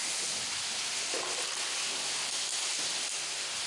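Steady hiss of moving water in a small otter pool, with a few faint light ticks in the second half.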